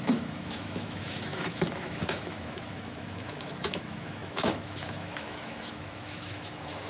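Scattered clicks and light knocks of a plastic packing strap being handled and cut on a cardboard carton, with the sharpest click a little past halfway.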